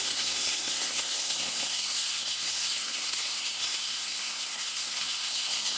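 Electric spice grinder running steadily at full speed, a loud, even whir as it grinds whole cumin, coriander seed and black peppercorns to powder.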